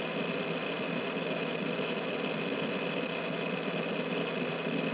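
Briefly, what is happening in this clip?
Hitachi Ultrastar C10K147 2.5-inch 10,000 rpm SAS hard drive running a random seek test: a dense, continuous chatter of head seeks over the steady whine of the spindle.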